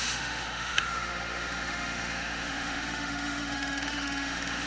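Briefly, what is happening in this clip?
Snowmobile engine running steadily at speed, its pitch rising and dipping slightly as the throttle changes.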